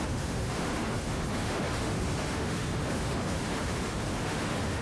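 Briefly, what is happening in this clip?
Loud, steady wind buffeting on a phone's microphone carried on a moving scooter, mixed with the engine noise of a group of scooters riding at speed.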